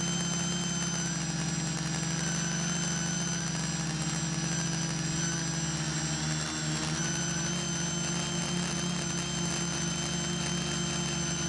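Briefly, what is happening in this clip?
Quadcopter drone's electric motors and propellers buzzing steadily in flight, heard up close from its own onboard camera, the pitch wavering slightly as the motor speeds shift.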